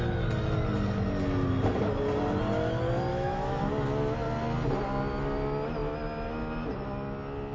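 Honda NSX JGTC race car's V6 engine heard from inside the cockpit: the engine note falls as the car slows, then climbs hard under acceleration with three quick upshifts about a second apart.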